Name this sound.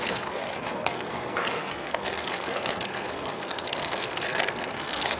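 plastic packaging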